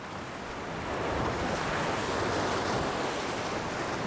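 Sea surf breaking and washing through the channels of a rocky reef shoreline. It swells up over the first second or so and then eases slightly.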